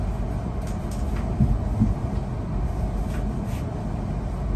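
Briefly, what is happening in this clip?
Steady low rumble of a moving vehicle, with irregular low thumps and a few faint clicks.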